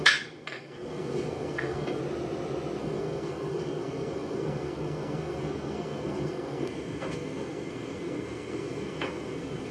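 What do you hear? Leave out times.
Hand hammer striking red-hot metal on an anvil.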